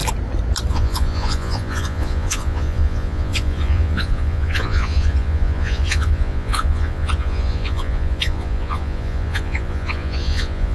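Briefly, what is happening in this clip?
A man chewing a mouthful of food close to the microphone: scattered short, wet clicks and smacks throughout, over a low, steady rumble.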